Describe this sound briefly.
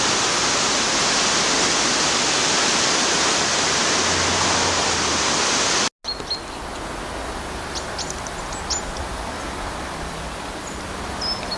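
Fast, high river water rushing and churning through whitewater at the piers of a stone bridge, a steady even rush.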